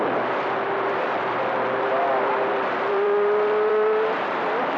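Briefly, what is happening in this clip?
A CB radio receiving on channel 28 passes a steady rush of static.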